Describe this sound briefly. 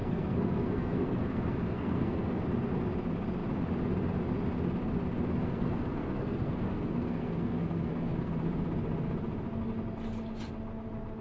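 Cabin sound of a 2008 Mitsubishi Fuso Aerostar PKG-MP35UM city bus with a manual gearbox.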